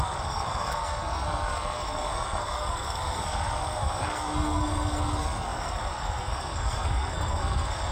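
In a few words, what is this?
insects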